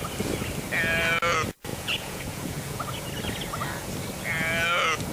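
An impala lamb that has lost its mother calls for her: two faint, drawn-out calls, about a second in and again near the end.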